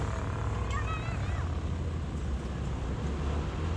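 Engines of a pack of small open-wheel dirt-track race cars running laps, a steady low drone.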